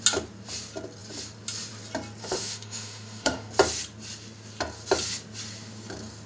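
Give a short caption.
Hands working a crumbly biscuit dough in a stainless steel bowl: irregular knocks, clinks and scrapes against the steel, over a steady low hum.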